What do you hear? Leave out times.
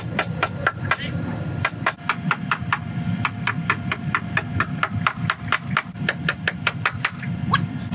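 Nails being driven into a wooden 2x8 header on a 4x4 post.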